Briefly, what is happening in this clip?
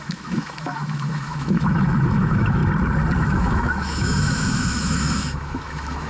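Scuba diver breathing through a regulator underwater.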